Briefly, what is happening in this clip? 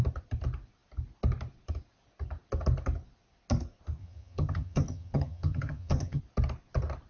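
Computer keyboard being typed on, in quick runs of keystrokes with short pauses between them.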